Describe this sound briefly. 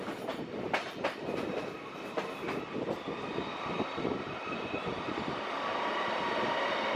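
Passenger train hauled by an ÖBB Class 2016 'Eurorunner' diesel-electric locomotive running, heard from an open carriage window: a steady rumble.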